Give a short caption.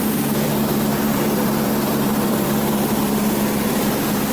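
Cessna 152's four-cylinder piston engine and propeller droning loudly inside the small cockpit. It is a steady drone whose pitch steps slightly a few times.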